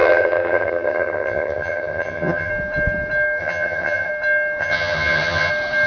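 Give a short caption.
Steam locomotive chime whistles.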